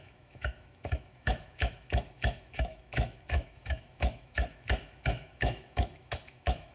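Wire whisk mashing avocado into pico de gallo in a bowl, its wires striking down through the soft avocado onto the bottom of the bowl in a steady rhythm of dull knocks, about three a second.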